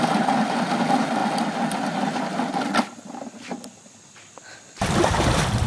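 Steady whine of a small electric motor, as from a child's battery-powered ride-on toy, cutting off about two and a half seconds in. Near silence follows, then a steady low hiss of background noise starts about four and a half seconds in.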